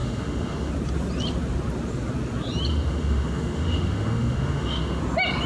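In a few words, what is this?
bird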